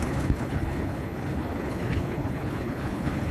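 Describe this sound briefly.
Steady road traffic, cars passing on a busy road.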